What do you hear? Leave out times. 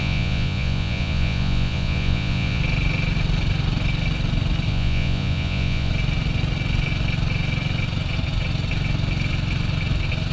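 1967 BSA B40 WD's single-cylinder four-stroke engine running at a steady pace, with no clear revving up or down.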